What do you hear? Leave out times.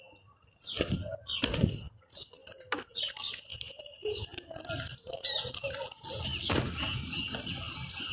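Doves and small birds at a ground seed feeder.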